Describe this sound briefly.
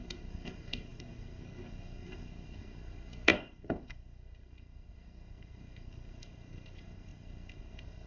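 Socket ratchet clicking in short strokes as the 5/16-inch bolt holding a small engine's oil fill tube is backed out, with light metal tool clinks.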